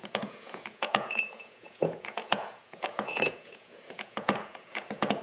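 Hand-lever grease gun being pumped, giving an uneven run of metallic clicks and clanks with a couple of short high squeaks, as it forces grease into a CV joint housing until it packs around the bearings.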